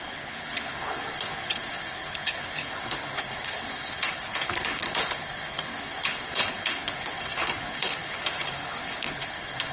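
Irregular small clicks and ticks from hands working a chainsaw's plastic fuel line and a length of mechanic wire, punching a hole in the hose end to attach the wire. There is a quick flurry of clicks about four and a half seconds in.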